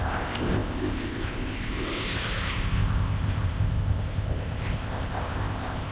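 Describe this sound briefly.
Wind buffeting the camera microphone during a downhill run on snow, a steady low rumble.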